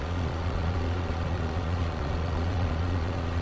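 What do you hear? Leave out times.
Farm tractor engine running steadily at road speed, heard from the tractor, with a strong steady low hum.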